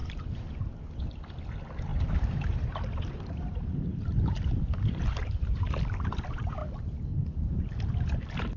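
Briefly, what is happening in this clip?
Wind buffeting the action-camera microphone as a steady low rumble, with small waves slapping and sloshing in many short splashes.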